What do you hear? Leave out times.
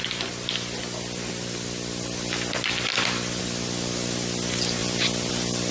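Toy blocks clicking and knocking against each other as they are stacked and handled.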